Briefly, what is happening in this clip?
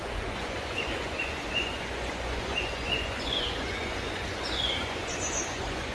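River water flowing steadily.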